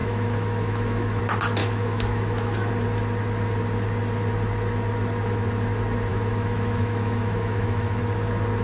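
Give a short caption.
A steady low hum from a running machine, unchanging throughout, with a few light clicks and taps scattered through it.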